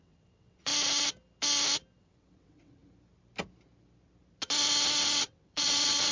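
Ford Model T buzz coil buzzing in four bursts as its circuit is closed and opened, the vibrator points chattering to fire sparks at the plug: two short buzzes, then two longer ones of nearly a second each. A single sharp click comes between them.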